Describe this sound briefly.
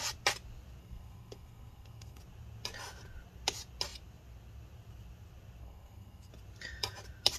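A plastic scraper scraping alcohol-softened battery adhesive off a laptop's aluminium case.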